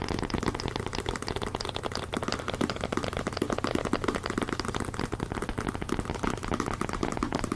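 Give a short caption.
Fingers tapping and scratching rapidly on the cover of a pocket dictionary, with several tapping recordings layered over one another into a dense, continuous patter.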